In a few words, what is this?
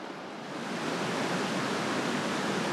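waterfall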